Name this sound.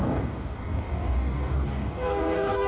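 truck horn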